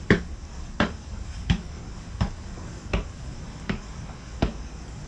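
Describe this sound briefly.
Footsteps on brick and stone steps.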